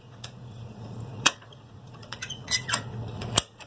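A few light, sharp metallic clicks from the homemade lever-and-bracket linkage that swings the friction-drive motor, worked by hand with the engine off. The clearest click comes about one and a half seconds in and another near the end, over a faint low hum.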